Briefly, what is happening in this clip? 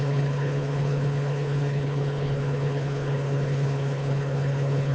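Motorcycle engine running at a steady, even note, as when cruising.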